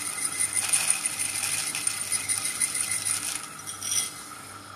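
Dry homemade egg noodles (erişte) poured from a glass bowl into a pot of boiling water: a dense rattling patter as they slide out and drop in. It stops about three seconds in, then comes once more briefly with a last shake of the bowl, leaving the soft bubbling of the water.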